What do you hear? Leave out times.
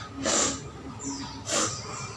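Close-miked eating sounds: wet smacks and squelches from chewing and from fingers mashing rice with chili sauce.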